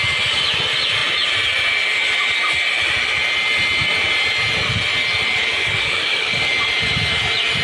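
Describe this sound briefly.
Small handheld electric air blower running steadily.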